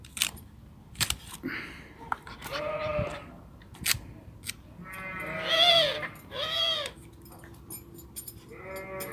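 A puppy howling in four short arched yowls, the pitch rising and falling in each, the loudest about five and a half seconds in, with sharp clicks in between.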